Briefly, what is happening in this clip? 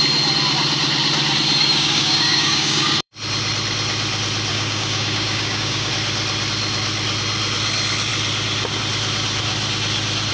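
Fishing boat's engine running steadily with a low, even hum.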